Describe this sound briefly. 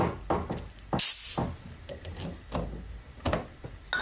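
Short bursts of compressed air hissing from a blow gun nozzle pressed into a brake caliper's fluid inlet, blowing the caliper pistons out of their bores. There are three bursts.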